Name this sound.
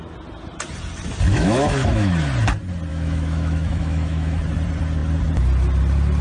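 car engine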